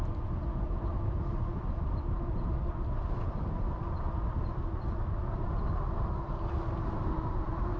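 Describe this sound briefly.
Wind buffeting the handlebar-mounted microphone of a bicycle in motion, with a steady hum underneath that does not let up.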